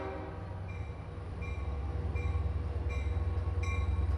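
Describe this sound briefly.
Long Island Rail Road locomotive-hauled train passing through a level crossing. Its horn sounds the grade-crossing signal of long, long, short, long over the heavy low rumble of the locomotive, while the crossing bell rings steadily.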